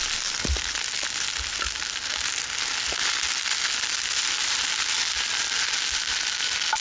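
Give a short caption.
Vegetables frying in oil in a pan over a campfire.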